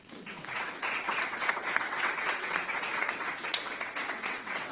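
Audience applauding, many overlapping claps that start at once, build within the first second and then keep going steadily.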